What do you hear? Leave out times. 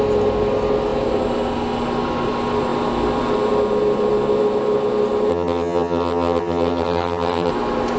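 Milling machine running in back gear while a countersink cuts into a copper vise jaw.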